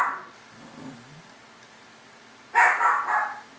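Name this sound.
dog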